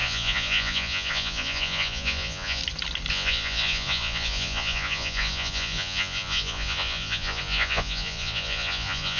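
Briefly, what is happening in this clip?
An egg frying in a pan.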